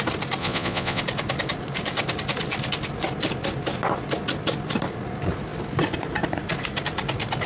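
Chef's knife rapidly chopping fresh coriander on a plastic cutting board: quick, even knife taps about six a second, with a brief pause about two-thirds of the way through.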